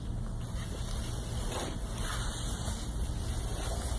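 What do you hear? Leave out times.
A cat eating from a small metal bowl, with a few faint clicks from the bowl over a steady low hum.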